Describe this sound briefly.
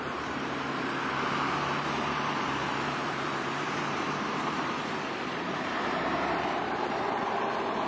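Diesel bus engines running as buses move off and pass along a street, with general traffic noise.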